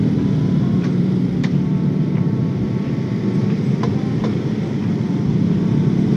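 Motorcycle running slowly in heavy traffic, heard through the rider's camera as a steady low drone of engine and surrounding traffic, with a few faint ticks.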